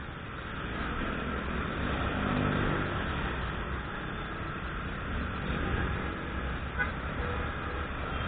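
Road traffic heard from a moving motorcycle: its engine running under a steady rush of wind on the microphone, with other vehicles close by. The sound swells about two and a half seconds in with a pitched tone that could be a passing engine or a horn.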